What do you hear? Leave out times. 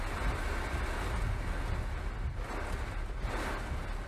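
Derecho wind and torrential rain pounding a parked car, heard from inside the cabin as a dense, steady rush of noise with a low rumble of wind buffeting the body.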